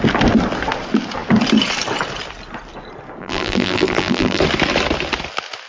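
Iceberg breaking apart: a rumble of crashing ice with many sharp cracks and thuds. It eases off in the middle, surges again about three and a half seconds in, and drops away just before the end.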